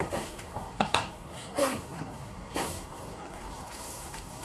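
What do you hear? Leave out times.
Wooden spatula stirring cauliflower curry in a stainless steel saucepan, knocking and scraping against the pot in irregular clicks.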